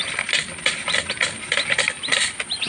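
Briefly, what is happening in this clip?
Newborn chicks peeping over frequent sharp pecking taps as a hen and her chicks peck rice grains off a plastic lid and tray.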